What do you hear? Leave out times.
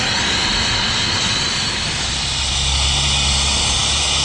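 Brazing torch flame burning with a steady hiss while copper refrigerant line joints are brazed.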